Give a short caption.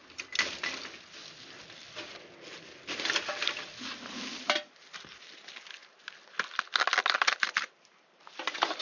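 Litter being handled by hand: a plastic bag rustling and crinkling, with bottles and cans clinking, in irregular bursts.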